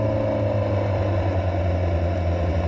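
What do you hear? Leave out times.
Suzuki GSX-R 750's inline-four engine on the move.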